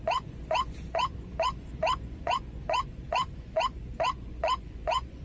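White-breasted waterhen (ruak-ruak) calling: a steady run of short upward-sliding notes, about two a second.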